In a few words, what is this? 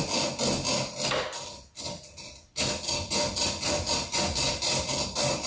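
hacksaw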